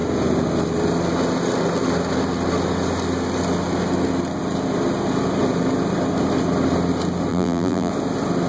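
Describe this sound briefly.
Troy-Bilt Horse XP 20-horsepower riding lawn tractor running steadily at about two-thirds throttle, its deck blades cutting thick field grass and brush. The engine holds an even pitch under the load and never bogs.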